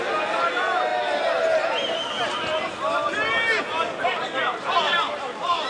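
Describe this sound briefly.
Players' voices shouting and calling across a football pitch, overlapping and not clearly worded.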